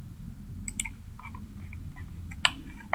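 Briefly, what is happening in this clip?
Computer mouse clicking at irregular intervals, a dozen or more sharp clicks, over a faint low steady hum.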